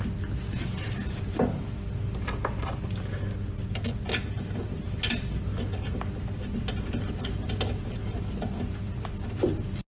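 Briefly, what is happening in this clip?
Scattered light metallic clicks and a few ringing clinks from metal pump parts being handled and fitted at the shaft and seal cover, over a steady low hum.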